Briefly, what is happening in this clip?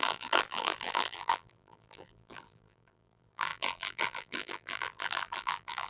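Scissors cutting long strips of plain white paper.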